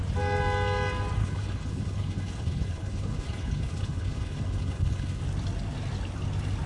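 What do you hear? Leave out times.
Steady rushing background noise.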